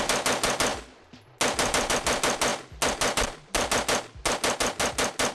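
AR-15 rifle, the Blackout Defense Quantum MK II DTL, firing 55-grain .223 in rapid semi-automatic strings of several shots a second, with brief pauses about a second in and near the end.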